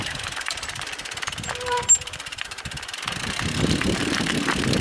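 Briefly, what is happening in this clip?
Mountain bike rolling down a loose, rocky trail.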